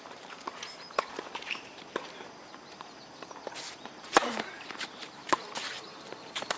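Tennis racket striking the ball on a serve: a sharp pop about four and a half seconds in, with a second, fainter hit about a second later. Footsteps and lighter taps on the hard court come before it.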